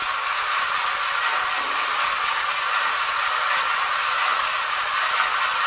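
Airless paint spray gun spraying continuously, a steady hiss of paint being atomised at high pressure.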